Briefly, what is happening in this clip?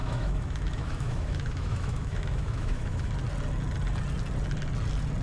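Steady low wind rumble on an action-camera microphone, with tyre and road noise from a road bike climbing slowly.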